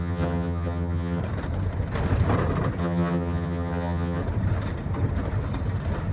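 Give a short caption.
A vehicle's engine and tyre noise heard from inside the cab while it drives at a steady speed, a low, even hum with faint rattles. It swells briefly a couple of times.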